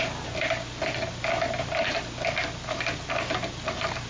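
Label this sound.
screwdriver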